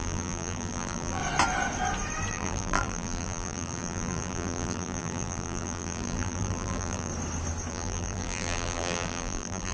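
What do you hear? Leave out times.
A cricket's continuous high-pitched trill.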